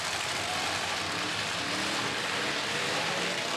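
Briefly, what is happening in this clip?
Demolition derby cars' engines running and revving together in a dense, steady din, with crowd noise from the stands mixed in.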